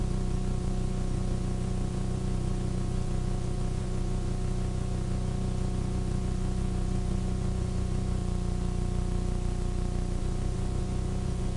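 Steady hiss and hum from a multi-generation VHS copy's soundtrack, with no other sound.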